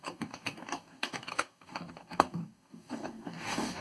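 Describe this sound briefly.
Knocks, clicks and scraping from a wooden typewriter carrying case and its metal latch being handled and closed over a 1950 Olympia SM-1 portable typewriter.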